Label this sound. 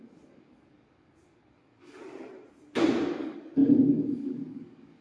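thump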